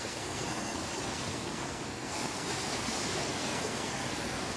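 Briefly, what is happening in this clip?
Sea surf washing onto a flat sandy beach: waves breaking and running up the shore in a steady rush that swells and eases as each wave comes in.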